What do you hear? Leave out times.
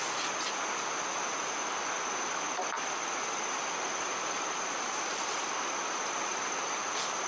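Steady high-pitched drone of insects.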